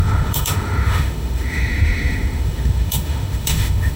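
Computer mouse clicking a few times, sharp separate clicks spread irregularly over very quiet room tone.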